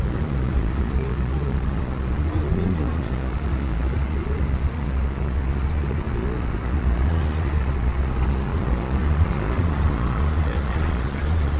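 Feral pigeons cooing in a flock, with a few soft low coos over a steady low rumble of background noise.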